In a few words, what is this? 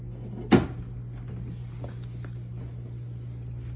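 knock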